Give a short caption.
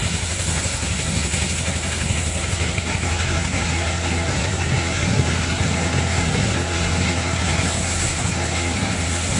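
Log band saw running steadily while its blade rips lengthwise through a large log: a loud, constant low machine hum under the hiss of the blade in the wood.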